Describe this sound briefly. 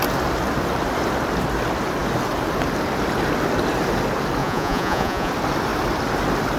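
Steady rushing of a shallow river flowing beneath a bridge.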